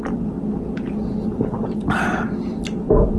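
A person sipping an iced drink from a glass mug: faint small clicks, a breathy exhale a little past the middle, then a single thump about three seconds in as the mug is set down.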